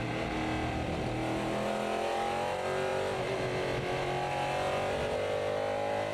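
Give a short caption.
LMP3 prototype's Nissan V8 heard from the cockpit.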